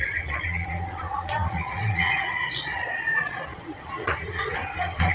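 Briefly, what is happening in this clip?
Knife slicing through tyre rubber by hand.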